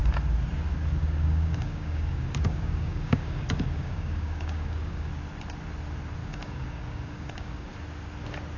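Computer mouse clicking, single and paired clicks roughly once a second, over a steady low hum and hiss.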